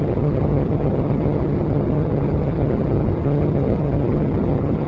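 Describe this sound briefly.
Waco biplane's engine and propeller at full power through the takeoff roll and climb-out, a loud steady drone with wind rushing past.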